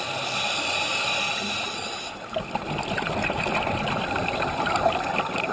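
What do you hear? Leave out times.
Scuba diver breathing underwater through a regulator.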